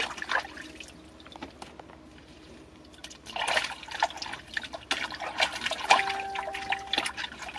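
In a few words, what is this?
water splashing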